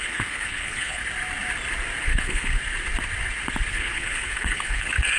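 Outdoor ambience: a steady high-pitched hiss with scattered clicks and low wind rumble on the microphone. The hiss grows louder near the end.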